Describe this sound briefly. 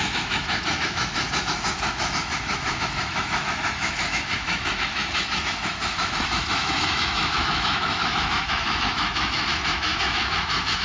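K-36 class 2-8-2 steam locomotive No. 488 working past with a train of coaches.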